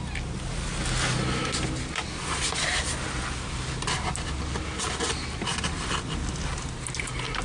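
Cardboard sandwich clamshell box being handled, with scattered light clicks and rustles and one sharper knock about two seconds in, over a faint steady low hum.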